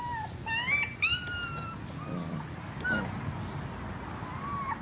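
Husky-mix puppies whining: thin, high, arching cries, with a quick run of rising whines about a second in and a few fainter ones later.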